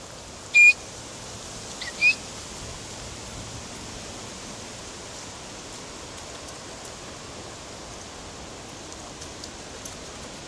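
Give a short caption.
Steady hiss of outdoor noise on a handheld phone while walking with a pack of dogs on a woodland path.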